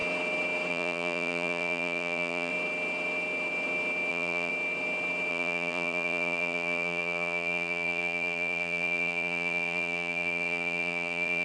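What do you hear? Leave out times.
PAUL K3U800 multi-rip saw running without a workpiece, its electric-driven arbor of circular saw blades spinning at steady speed with a constant high whine.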